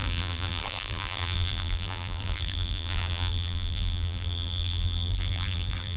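Hands sloshing and patting shallow muddy water and mud in a small stream channel, with scattered small splashes, the strongest about half a second in, over a steady low rumble and a thin, steady high-pitched tone.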